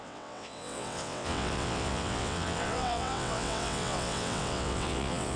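Background ambience of faint voices over a steady low rumble. It gets abruptly louder about a second in and cuts off suddenly near the end.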